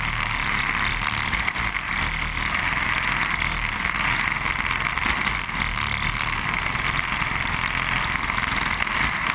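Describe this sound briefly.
Briggs & Stratton Animal single-cylinder four-stroke kart engines idling with the karts standing still, a loud, steady running with a shifting low end.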